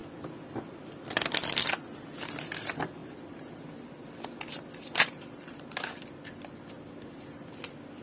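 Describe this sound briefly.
A deck of oracle cards shuffled by hand.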